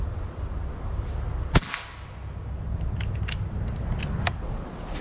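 A single shot from a Umarex Origin .22 PCP air rifle, a sharp crack about one and a half seconds in, followed a little later by several light clicks. Wind rumbles on the microphone throughout.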